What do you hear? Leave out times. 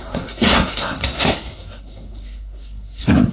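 Dogs giving short, excited cries.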